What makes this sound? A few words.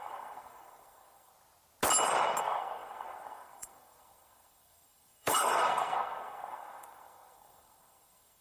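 gunshot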